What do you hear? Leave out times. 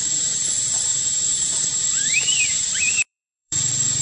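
Outdoor ambience: a steady high-pitched drone over a low rumble.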